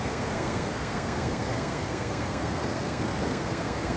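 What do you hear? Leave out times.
Whitewater rushing through a dam spillway and churning down the river below it: a loud, steady rush of water that holds without a break.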